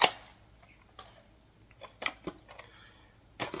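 Plastic cassette cases being handled and opened: one sharp click about a quarter of a second in, then a few lighter clicks and knocks, with a small cluster near the end.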